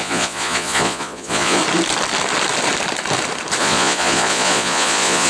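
Plastic packaging crinkling and rustling in irregular bursts as hands handle a poly mailer bag and the clear plastic wrap around a pair of boxing mitts.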